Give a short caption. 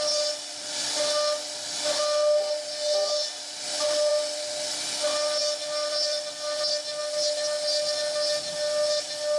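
CNC router spindle running with a steady high whine while its bit cuts into wood, over a hissing cutting noise. The whine drops out briefly a few times.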